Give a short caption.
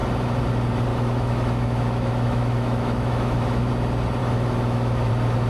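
Cessna 182's piston engine and propeller droning steadily in flight, a constant low hum that holds one pitch throughout.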